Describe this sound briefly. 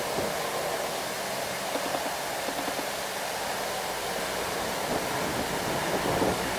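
Heavily loaded light trucks' diesel engines running as they pass close by, with a steady hiss of road and tyre noise.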